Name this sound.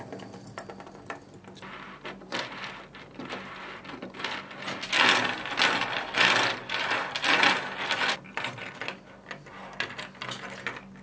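plastic toy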